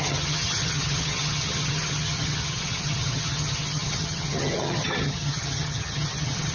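Diced hotdog, carrots and onion sizzling in oil in a nonstick frying pan while a wooden spatula stirs them, with one brief knock about five seconds in.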